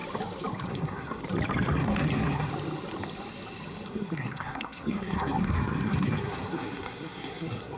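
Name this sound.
scuba bubbles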